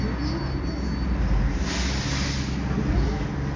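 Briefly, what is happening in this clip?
Diesel engine of an ADL Enviro 300 single-deck bus running low and steady, heard from inside the passenger cabin.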